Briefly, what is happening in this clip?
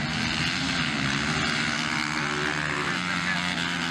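Several motocross motorcycle engines revving up and down as the bikes race around a dirt track, their pitch rising and falling through the turns.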